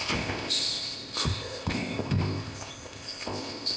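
A basketball bouncing on a gym court: about four irregular thumps that echo in the hall, amid players' voices.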